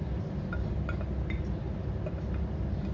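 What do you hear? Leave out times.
Irregular small clinks and taps of a wooden spoon against a glass bowl as wet rice is scraped and tipped into a pot of broth, over a steady low rumble.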